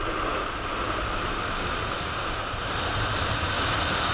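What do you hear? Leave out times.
Wind buffeting a helmet-mounted camera's microphone during a descent, with the steady hiss and scrape of edges sliding over groomed, packed snow.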